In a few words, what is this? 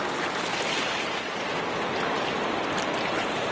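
waterfall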